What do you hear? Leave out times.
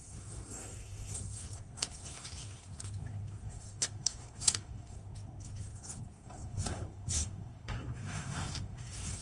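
Masking tape being peeled off the edges of watercolor paper and its board, in several short tearing pulls with scattered clicks and taps.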